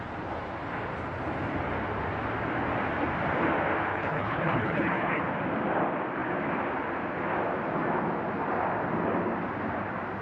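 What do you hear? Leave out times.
Jet engines of a Boeing 737 airliner rolling along the runway.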